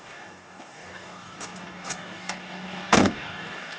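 A steady low hum in a minivan's cabin, then one loud thump about three seconds in as someone climbs out through the open front door.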